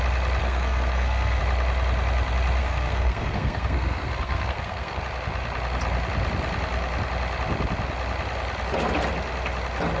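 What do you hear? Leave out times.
Farmall 560 tractor engine running steadily while the Farmhand loader is raised.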